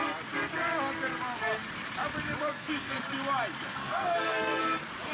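Car horns honking in long held blasts, several sounding together, with people's voices calling out in between around the middle.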